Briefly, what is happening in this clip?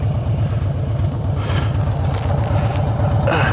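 Harley-Davidson Street Bob's V-twin engine running at low speed on a loose stony track.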